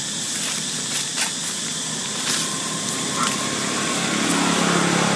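Steady outdoor background hiss with a few faint ticks, and a low engine hum coming in about four and a half seconds in.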